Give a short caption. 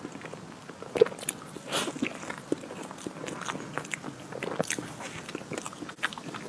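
Chewing and biting of chocolate ice cream cake: irregular wet mouth sounds and soft clicks, with a few louder bites.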